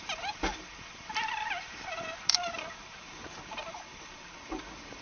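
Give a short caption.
Short, high animal squeaks repeated in quick clusters, each sliding up and down in pitch.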